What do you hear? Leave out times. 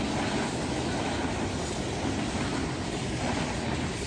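Freight cars rolling past at speed: a steady loud rumble of steel wheels on rail, with the clickety-clack of wheels over rail joints.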